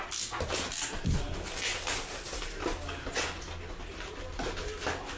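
Plastic shrink-wrap crinkling and cardboard rustling as a sealed trading-card hobby box is unwrapped and its lid opened. It comes as a series of short, scattered crackles, with a soft thump about a second in.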